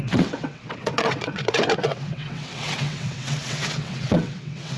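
Thin plastic grocery bags crinkling and rustling as vegetables are handled on a plastic storage bin. A sharp knock comes near the start and another about four seconds in.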